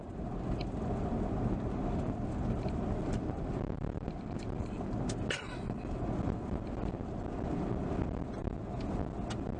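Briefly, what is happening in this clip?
Car driving along a gravel road, heard from inside the cabin.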